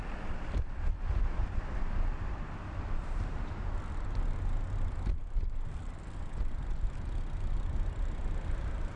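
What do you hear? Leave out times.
Street traffic.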